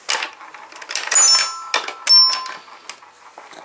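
Toy xylophone's metal bars struck unevenly by a baby's hand: scattered single notes that ring briefly, the loudest about one and a half seconds in and just after two seconds.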